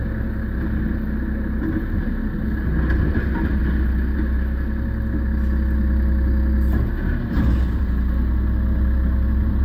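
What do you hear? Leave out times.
Car engine idling, heard from inside the cabin: a steady low hum, with a few light knocks.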